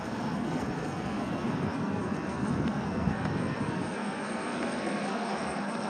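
Steady rushing road noise of a Kingsong S22 electric unicycle rolling over asphalt, its tyre noise mixed with wind on the microphone. The deep rumble drops away about three and a half seconds in.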